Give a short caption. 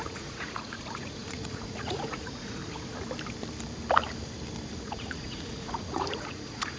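A kayak drifting on calm water.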